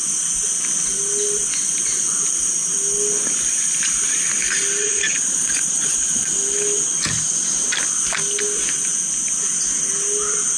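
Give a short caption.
Tropical forest ambience: a steady high-pitched drone of insects.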